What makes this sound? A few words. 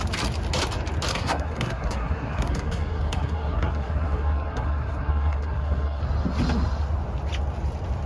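tractor cab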